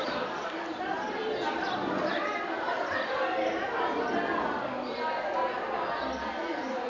L'Aquila, Scuola media Mazzini - 2017-05-22 04-Scuola Mazzini
ripresa a una distanza di 5/10 metri dalle finestre dalle aule della Scuola Mazzini, L'Aquila
L'Aquila AQ, Italy, 22 May 2017